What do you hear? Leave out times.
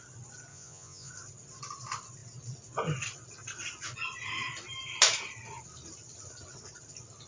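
Eggs cracked against the rim of a pan.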